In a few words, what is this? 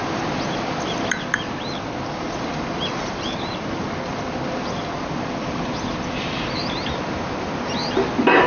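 birds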